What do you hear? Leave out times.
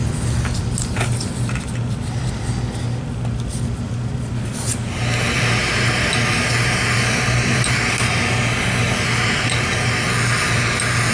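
Small metallic clicks and light rattles of pliers, a helping-hands clamp and wire being handled at a soldering bench, over a steady low electrical hum.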